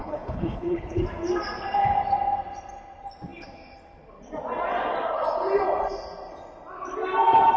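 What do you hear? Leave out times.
Basketball dribbled and bouncing on a sports-hall floor during play, repeated short knocks, with indistinct shouts from players and the bench echoing through the large hall.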